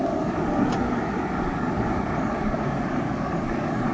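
Steady background hum and hiss of the recording during a pause in speech, with a few faint steady tones and one faint click about a second in.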